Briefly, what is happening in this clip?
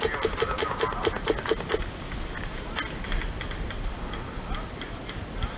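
Airsoft rifle firing on semi-auto.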